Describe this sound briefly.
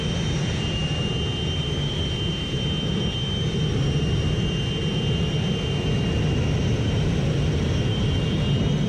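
Twin jet engines of a jet-powered Chevy pickup drag truck running with afterburners lit: a loud, steady jet whine over a heavy rumble.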